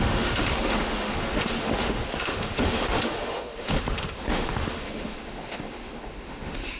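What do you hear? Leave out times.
Mountain bike riding down a rough dirt and rock trail: tyres rolling over the ground with a steady run of rattles and knocks from the bike, in surges of heavier rumble.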